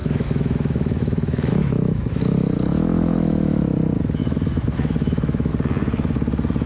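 Motocross bike engine running, with one rise in revs about two seconds in that falls back about a second and a half later.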